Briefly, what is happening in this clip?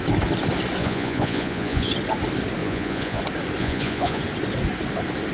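Birds chirping.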